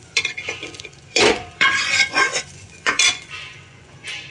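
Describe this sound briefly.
Steel ladle stirring dal in a steel pot, clinking and scraping against the pot's side in quick strokes. The ghee, garlic and red-chilli tadka is being mixed into the lentils.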